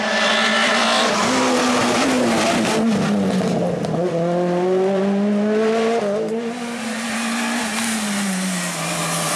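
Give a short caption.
Rally cars at full throttle on a tarmac stage, one car after another: the engines rev up, drop in pitch at each gear change and climb again, with the sound switching from one car's pass to the next a few times.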